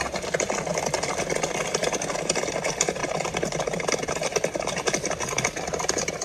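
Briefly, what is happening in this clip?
A rapid, steady clatter of a galloping horse pulling a coach: hooves and wheels rattling together without a break.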